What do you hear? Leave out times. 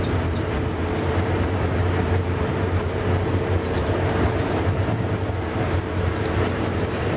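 Volvo double-decker bus's diesel engine and drivetrain heard from inside the lower deck while cruising, a steady drone with a low hum and a higher whine over road noise.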